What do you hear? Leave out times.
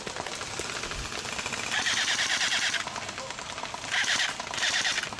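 Airsoft electric rifles firing full-auto bursts.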